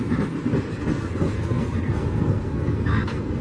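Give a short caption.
Double-stack intermodal freight train rolling past close by: a steady, loud rumble and rattle of the well cars, with wheels clacking over the rails.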